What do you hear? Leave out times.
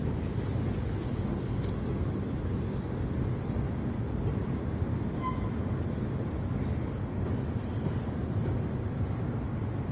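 Freight train tank cars rolling over a steel trestle bridge: a steady, unbroken low rumble of wheels on rail.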